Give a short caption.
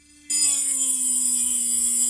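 Culiau Customizer cordless rechargeable engraving pen drill running at its highest speed.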